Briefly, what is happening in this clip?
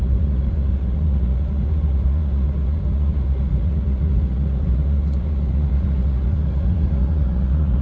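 A car driving.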